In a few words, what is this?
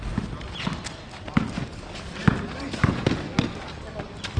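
basketball game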